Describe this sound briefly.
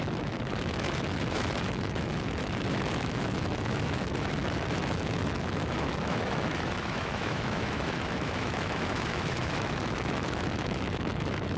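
Yamaha AR190 jet boat under way at speed: a steady, loud engine and jet-drive drone mixed with heavy wind buffeting on the microphone.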